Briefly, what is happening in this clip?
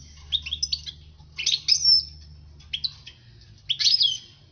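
European goldfinch singing: bursts of rapid twittering and chirping notes, some sliding sharply in pitch, broken by short pauses.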